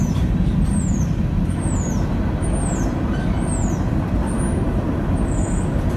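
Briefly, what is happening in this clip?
Loaded coal train's hopper cars rolling slowly past, a steady low rumble of steel wheels on the rails.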